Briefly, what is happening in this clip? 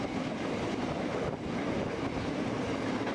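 Long freight train of loaded covered hopper wagons rolling steadily past, their wheels running over the rails.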